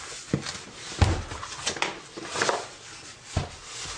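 Cardboard shipping box being handled and turned over on a countertop: about five short knocks and bumps with cardboard rustling between them.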